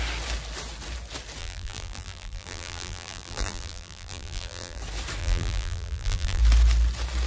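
Disposable plastic gloves crinkling and rustling as gloved hands work relaxer cream through hair and comb it, in an irregular run of rubbing and crackling, with a low rumble swelling about five and a half to six and a half seconds in.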